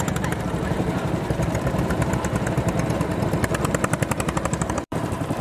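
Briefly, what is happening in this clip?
Small boat engine running steadily close by, a fast even pulsing beat.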